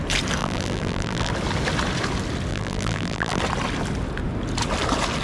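Wind buffeting the microphone over water sloshing at the shoreline, with a few brief louder splashy rushes.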